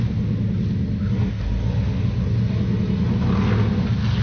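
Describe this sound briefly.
Turbocharged 5.9L Magnum V8 in a 1951 Dodge one-ton truck running under load off-road.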